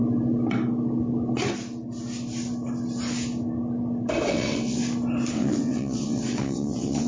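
Stainless steel pot and utensils clanking and knocking while a meal is dished up: a handful of sharp clanks, the loudest about four seconds in, with some scraping between them over a steady hum.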